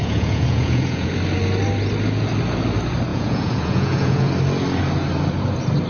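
A heavy dump truck's diesel engine running steadily as the truck drives by, with road and tyre noise. The sound cuts off abruptly near the end.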